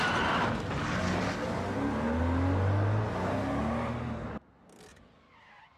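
A car engine revving hard with tyres skidding and squealing as the car is driven off fast; the engine's pitch climbs. The sound cuts off abruptly about four and a half seconds in, leaving only faint background.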